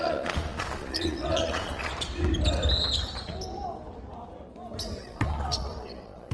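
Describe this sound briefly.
Basketball being dribbled on a hardwood gym floor during live play. Repeated bounces ring in the large hall, mixed with voices from the players and people courtside calling out.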